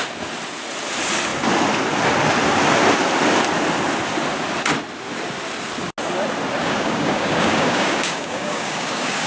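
Ocean surf washing against lava-rock cliffs with wind buffeting the microphone: a loud, steady rush of noise, briefly cut off about five and a half seconds in.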